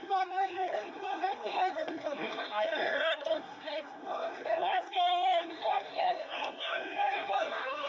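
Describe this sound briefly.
Baseball players and spectators shouting and calling out on an open field. A quieter stretch of distant murmur comes first.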